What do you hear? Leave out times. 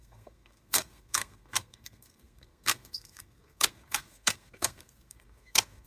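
Hands kneading and squishing a thick blue slime studded with small white cubes: a dense, continuous run of crackling pops and clicks.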